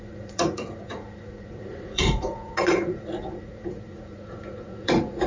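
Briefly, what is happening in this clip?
Sharp metal clicks and taps of a steel caliper and scriber against the breast drill's metal chest plate held in a vise, as it is measured and scribed for marking out.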